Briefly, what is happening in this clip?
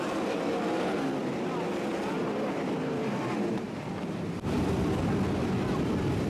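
A pack of 410 sprint cars' V8 engines racing on a dirt oval, several engines overlapping, their pitch rising and falling continuously as the cars accelerate, lift and pass.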